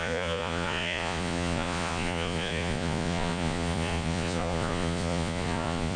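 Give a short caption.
Indistinct talk among several people over a steady low background rumble; no gunshots.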